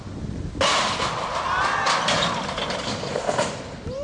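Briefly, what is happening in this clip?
A skateboard rolls on a big vert ramp with clacks and knocks of the board.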